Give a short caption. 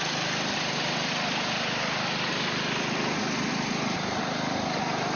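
Massey riding lawn mower's engine running loud and steady under load as the mower is driven over muddy ground.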